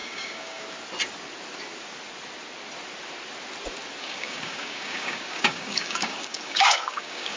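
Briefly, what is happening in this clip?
Hands washing fresh peas in a steel basin of water: swishing, scooping and dripping.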